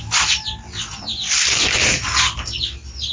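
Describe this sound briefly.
Chickens clucking, with short chirping calls, over the short sharp crinkles of a plastic bag being handled.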